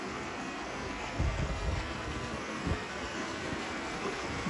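Heavy rain and strong wind in a storm, a dense steady roar of rain with gusts buffeting the microphone in low surges about one and a half seconds in and again near the end.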